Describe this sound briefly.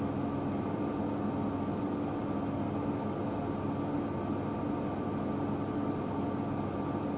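A steady mechanical hum with hiss, unchanging throughout.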